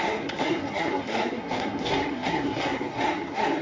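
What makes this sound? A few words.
mechanism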